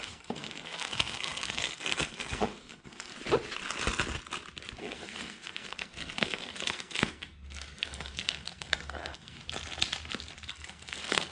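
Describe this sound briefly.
Plastic packaging and a rain jacket crinkling and rustling without a break as the package is opened and the jacket handled, a dense run of small crackles.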